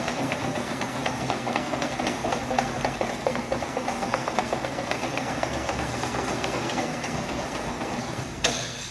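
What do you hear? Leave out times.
Engine of a Donggwang DK-HM250 tracked aerial work platform running steadily.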